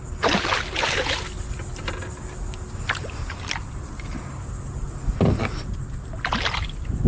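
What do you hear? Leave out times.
A hooked snook thrashing and splashing at the surface beside the boat as it is played in and landed. There are several separate splashes over a low steady rumble.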